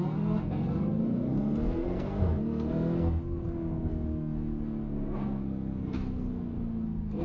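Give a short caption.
Lamborghini Urus twin-turbo V8 accelerating.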